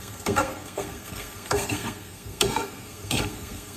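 Shrimp and vegetables in sauce being stirred in a skillet. A utensil knocks and scrapes against the pan about once a second, over a faint sizzle.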